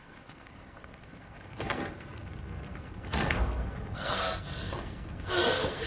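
Two thuds about a second and a half apart, the second with a deep rumble under it, followed by a run of gasping, wheezing breaths.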